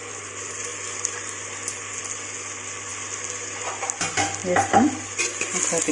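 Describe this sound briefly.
Vegetables sizzling steadily in oil in a clay pot, with a few light knocks as soaked millet is scraped in from a bowl.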